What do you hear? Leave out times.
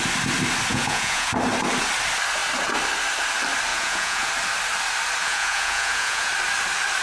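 Steady hiss with light clicks and rustling as a paper oil filter cartridge is handled and pressed into its plastic housing cap.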